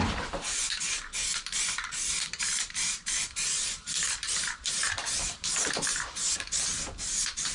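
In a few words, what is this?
spray can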